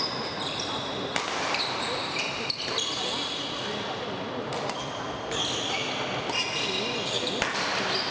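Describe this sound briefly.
Badminton rally in a large hall: court shoes squeaking in short, high squeals on the mat as the players move, with sharp racket strikes on the shuttlecock.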